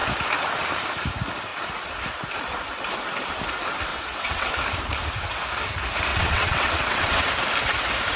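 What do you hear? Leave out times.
Skis sliding and scraping over packed snow: a steady hiss.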